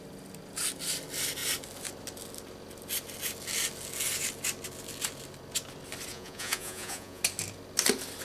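Freshly sharpened pocket knife slicing through doubled-up corrugated cardboard: irregular short scraping, tearing strokes as the blade cuts easily and quickly. A faint steady hum lies underneath.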